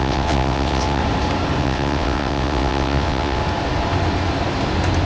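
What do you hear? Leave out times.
Train of double-deck coaches hauled by a DB class 218 diesel locomotive running steadily: a continuous low rumble with a faint steady tone above it and a few light clicks.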